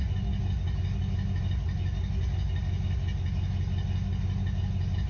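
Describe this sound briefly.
1964 Pontiac GTO's 389 V8 idling steadily with a deep, even rumble as it warms up after a cold start.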